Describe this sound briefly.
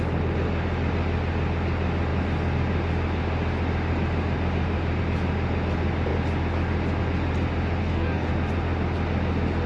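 Interior running sound of the NER Autocar No. 3170 railcar: a constant low engine hum with an even rushing noise over it, unchanging throughout, with a few faint light ticks.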